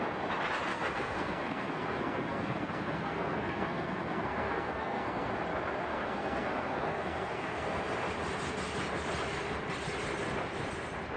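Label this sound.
freight train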